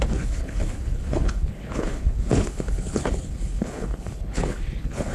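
Footsteps crunching through snow at a steady walking pace, about two steps a second.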